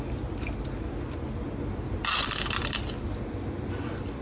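Washed split red lentils tipped from a bowl into an empty metal pan: a brief rattle of grains hitting the metal about two seconds in, lasting under a second.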